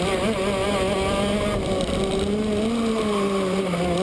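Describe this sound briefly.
Shifter kart's two-stroke gearbox engine at racing speed.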